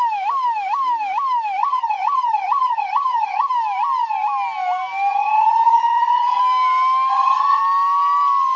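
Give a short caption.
Indian police siren in a fast yelp.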